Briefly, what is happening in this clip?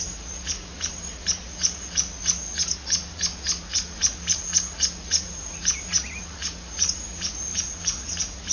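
A steady high-pitched insect trill, cricket- or cicada-like, runs throughout.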